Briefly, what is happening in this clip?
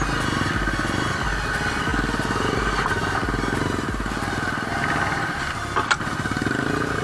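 Cruiser motorcycle engine running steadily at low speed while the bike is ridden along a rough dirt trail.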